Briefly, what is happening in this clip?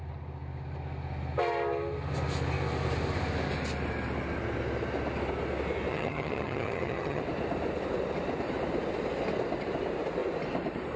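Amtrak Pacific Surfliner passenger train passing close by. The diesel locomotive's engine drone builds as it approaches.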